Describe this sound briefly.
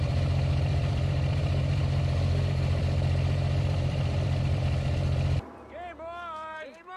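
Heavy diesel truck engine idling steadily, loud and unchanging, with a strong low hum.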